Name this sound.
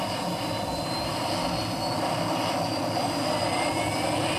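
model helicopter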